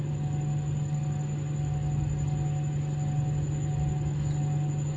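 Steady low electrical hum over a faint, even hiss.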